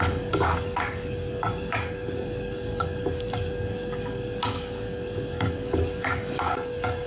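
Plastic spatula stirring diced tomatoes in a non-stick frying pan, with irregular knocks and scrapes against the pan over a steady hum.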